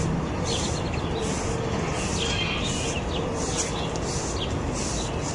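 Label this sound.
broom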